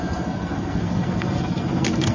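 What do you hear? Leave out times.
A motor vehicle engine running close by, a steady low rumble that grows a little louder. Over it, several sharp clicks of a knife cutting through lemons onto a chopping board.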